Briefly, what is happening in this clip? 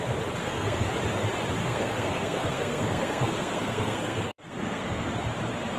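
Steady rushing of a swollen, muddy river pouring over rocks and boulders.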